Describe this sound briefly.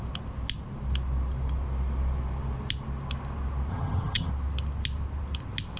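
Pocket lighter being clicked over and over, about fifteen sharp, irregularly spaced clicks, as its flame is put to the trimmed ends of a fishing-line knot.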